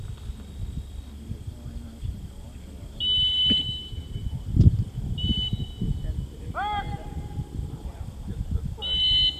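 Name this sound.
dog whistle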